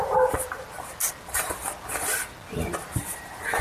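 A dog's faint short cry right at the start, followed by a few scattered light clicks.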